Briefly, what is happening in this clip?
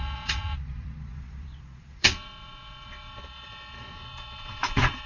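BBC Master Compact beeping continuously, a steady buzzy tone: the 'continuous beep of death' fault, with the operating system ROM moved to another socket.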